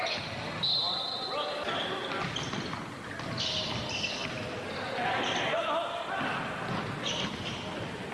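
Basketball dribbling on a hardwood gym floor during live play, with voices of players and spectators calling out throughout, all ringing in a large gym.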